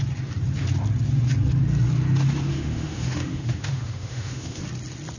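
Wet, gritty sand-cement chunks being squeezed and crumbled by hand in muddy water: squelching with scattered gritty crackles, over a steady low rumble.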